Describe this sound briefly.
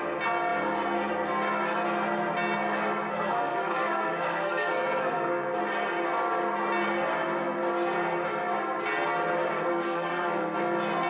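Full peal of St. Peter's church bells in Munich, swinging and ringing together, heard close up inside the bell tower. Many strokes overlap continuously over a deep, sustained hum from the low-toned Jubilee bell, which is ringing again after a fatigue crack was repaired.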